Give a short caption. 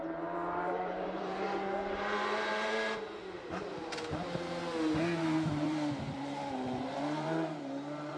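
Racing motorcycle engines revving hard and changing gear as bikes accelerate past on a hill climb.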